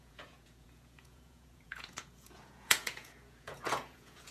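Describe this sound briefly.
Handling noise: an irregular run of clicks, clacks and rustles of small plastic makeup items being moved about.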